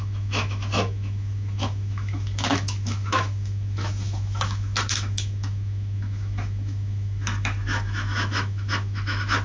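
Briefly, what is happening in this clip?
Hobby knife cutting and scraping through heat-shrink plastic covering film over a balsa wing's servo hole: faint, irregular small scratches and clicks, a few sharper ones. A steady low hum runs underneath.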